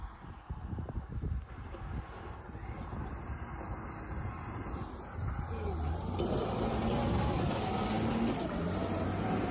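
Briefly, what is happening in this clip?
An LMTV military truck's diesel engine pulling the truck through deep snow, over a steady rushing hiss.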